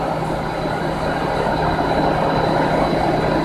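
Steady background room noise: an even hiss with a low electrical hum and a faint high whine, typical of bench test equipment and cooling fans running.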